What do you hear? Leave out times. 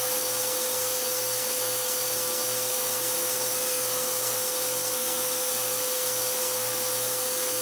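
Vacuum cleaner running with a steady whine and rushing air.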